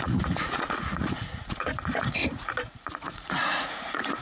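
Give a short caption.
Mountain bike rolling fast down a gravel track: tyres crunching over stones.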